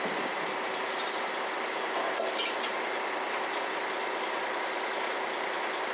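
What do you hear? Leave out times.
Heavy truck engine idling steadily, with a few sharp metal clanks and clicks as a tow truck's wheel-lift gear is fitted under the back of a truck.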